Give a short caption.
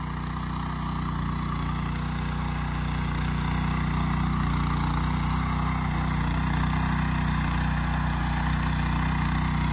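Walk-behind motor hoe (rotary garden tiller) engine running steadily as its tines churn the garden soil, growing gradually louder.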